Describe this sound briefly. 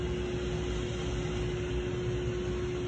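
Steady mechanical hum: an even rushing noise with one constant mid-pitched tone running through it, as from air-handling or running machinery.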